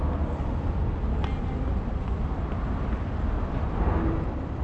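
Busy city street ambience: a steady low rumble of traffic and general urban noise, with a few faint brief clicks.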